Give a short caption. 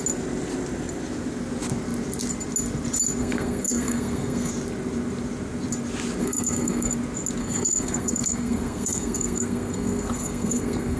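Dogs play-wrestling: a metal chain collar and tag jingling in bursts as one dog rolls and paws on its back, with dog play noises.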